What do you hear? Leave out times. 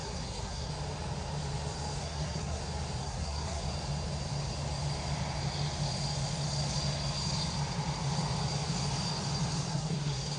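Boeing 787-9 Dreamliner's twin jet engines running at low thrust as the airliner taxis past.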